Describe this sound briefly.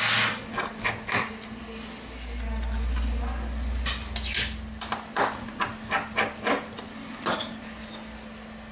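Irregular small metallic clicks and taps from a precision screwdriver working the tiny screws and brackets in an iPhone 6's aluminium housing.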